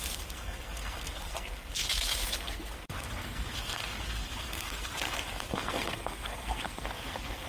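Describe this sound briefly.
Small woodland stream flowing steadily, with scattered rustles and cracks of dry leaves and twigs being handled on the forest floor.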